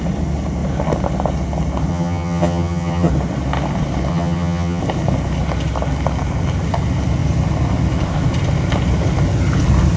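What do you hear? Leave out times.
4WD engine running at low speed as the vehicle climbs a dirt track toward the microphone, a steady low rumble that grows louder as it draws near.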